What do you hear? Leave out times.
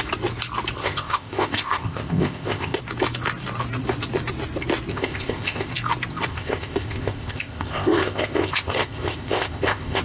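Close-miked eating of chicken feet in chili sauce: wet chewing, sucking and lip smacks as a dense run of small irregular clicks, with a few louder wet bursts now and then, over a low steady hum.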